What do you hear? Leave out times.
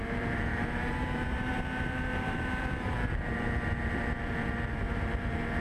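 Polaris snowmobile engine running steadily under way along a trail.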